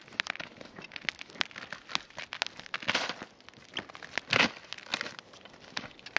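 Boots and trekking-pole tips crunching, scuffing and clicking on snow-dusted frozen river ice as people walk: a run of sharp clicks with a louder crunch about two-thirds of the way through.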